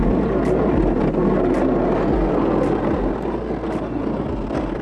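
A 2019 Ford F-250 plowing snow, heard from inside the cab: the truck's engine running and its plow blade pushing and scraping snow as a steady noise. A faint click sounds about once a second.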